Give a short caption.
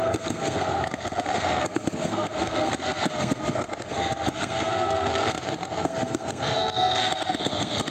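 Fireworks barrage: many shells bursting and crackling at once in a dense, continuous rattle.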